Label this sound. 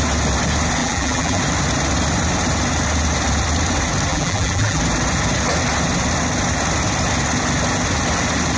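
rock crusher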